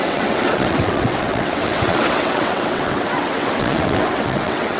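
Wind buffeting the microphone over the steady rush of the Yellowstone River's current, the wind gusting harder near the end.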